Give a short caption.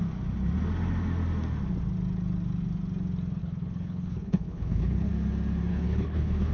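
A large engine, likely on the heavy equipment moving the substation, running steadily with a deep hum.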